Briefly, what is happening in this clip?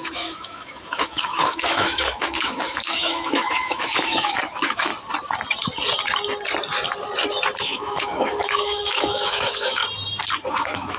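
Close-miked chewing of rice and fish curry eaten by hand, with many small wet mouth clicks and crunches.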